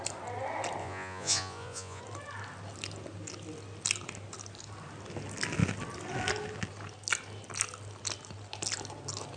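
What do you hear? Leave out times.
Close-miked mouth sounds of a person chewing a meal of rice and curry, with frequent small clicks and smacks. A low steady hum runs underneath.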